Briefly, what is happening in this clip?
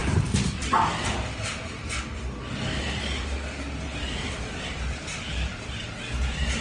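Toy RC car's small electric motor whirring as it drives across wood floor and rug, its pitch wavering as it speeds up and slows.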